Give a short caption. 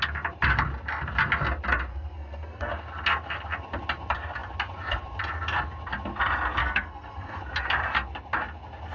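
Loud passing train.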